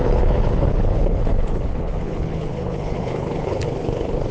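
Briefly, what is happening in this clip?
A race car's engine under hard acceleration.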